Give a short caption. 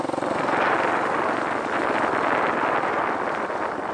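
Dirt bike engine running while riding, its pitch rising and falling with the throttle.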